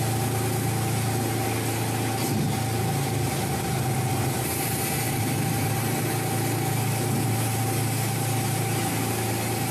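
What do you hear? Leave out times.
Engine running steadily at a constant speed: a low hum with a steady whine above it, over a continuous hiss.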